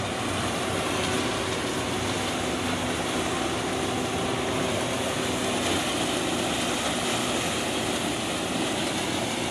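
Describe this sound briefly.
Case sugarcane harvester running steadily, its engine and cutting machinery working.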